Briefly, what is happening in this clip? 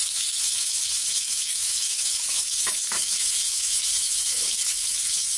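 Peeled boiled eggs frying in hot oil in a nonstick pan: a steady high sizzling hiss, with a few brief knocks in the pan.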